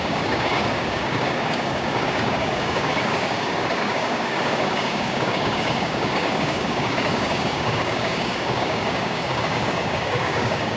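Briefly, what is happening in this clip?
A freight train hauled by an electric locomotive passes steadily, its wheels clattering over the rail joints in a continuous loud run.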